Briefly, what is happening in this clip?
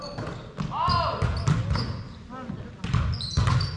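Volleyballs being hit and bouncing on a wooden gym floor, with players' footsteps and indistinct voices: many sharp knocks at uneven intervals throughout.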